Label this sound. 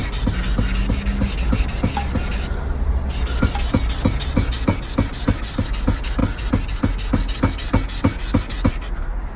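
blade lapping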